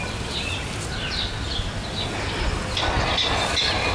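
Prairie dog warning calls played from a phone speaker. A run of falling chirps is followed, from about three seconds in, by a fast series of sharp barks, roughly two or three a second.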